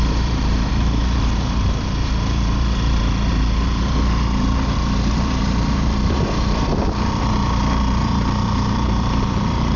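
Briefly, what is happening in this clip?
Mercury F3.5 four-stroke single-cylinder outboard running steadily under way, pushing an inflatable boat.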